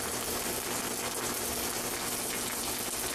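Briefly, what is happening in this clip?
A thin stream of hot water from a pour-over kettle trickling steadily onto wet coffee grounds in a paper filter, a faint even pattering during the bloom pour.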